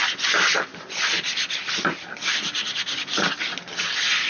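Small iron pushed back and forth over cotton fabric on a padded pressing board, a scratchy rubbing in repeated strokes, with two light knocks.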